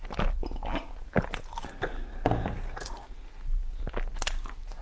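Close-miked chewing of soft, crumbly chocolate bread: irregular wet mouth clicks and smacks.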